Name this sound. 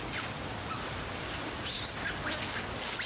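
baby monkey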